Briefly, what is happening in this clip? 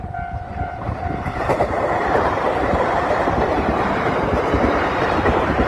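Japanese level-crossing warning bell ringing as electric trains pass in turn. The rumble and wheel clatter of the passing trains comes in three long loud spells and drowns the bell while each train goes by.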